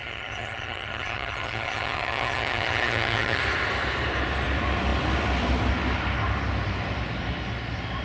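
Rumble of a passing vehicle that swells to a peak about three and a half seconds in and then eases off, with a low drone underneath.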